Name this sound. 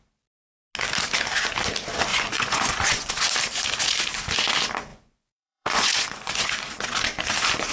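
book pages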